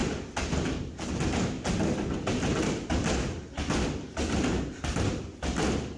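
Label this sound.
punching bag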